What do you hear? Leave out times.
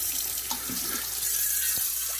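A pot of parboiled chicken is knocked and tipped to drain its cooking water into a stainless steel sink.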